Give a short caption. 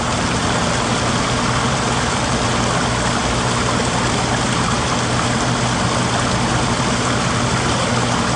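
Small birds chirping in short clusters over quiet outdoor ambience.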